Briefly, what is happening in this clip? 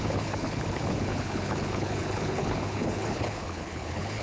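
Sidecar motorcycle's engine running at road speed, heard loud from on board with heavy wind rush on the microphone.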